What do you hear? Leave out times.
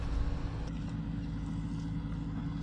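JCB backhoe loader's diesel engine running steadily as the machine moves over a loose gravel mound.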